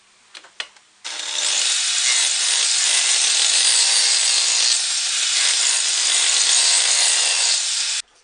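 Portable table saw running and cutting through a plywood panel: a loud, steady noise that starts abruptly a little under one and a half seconds in and cuts off abruptly near the end, with a couple of light clicks before it.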